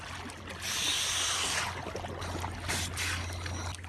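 Seawater splashing and churning around a scuba diver at the surface as he sinks under beside the boat, with a loud rush of splashing about a second in and a shorter one near three seconds. A steady low hum runs underneath.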